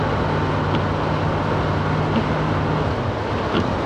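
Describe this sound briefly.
Car driving through slush on a snow-covered highway, heard from inside the cabin.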